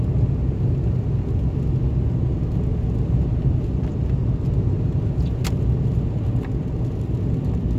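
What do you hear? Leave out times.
Steady low road and engine rumble of a car driving at highway speed, heard from inside the cabin, with tyres running on wet pavement.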